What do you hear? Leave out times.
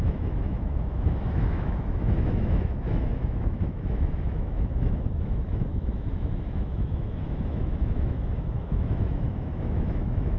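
Road and wind noise from a BMW i3s electric car driving along a paved road: a steady low rumble with no engine note.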